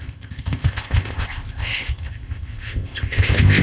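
Mini piglets scampering, their small hooves clicking and pattering on a hard wood floor, much louder in the last second as they run about.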